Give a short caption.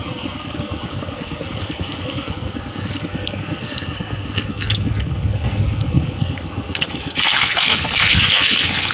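Shallow water trickling and sloshing as hands work in it around a bamboo fish trap.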